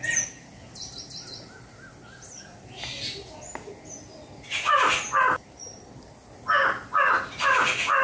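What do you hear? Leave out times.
Birds calling.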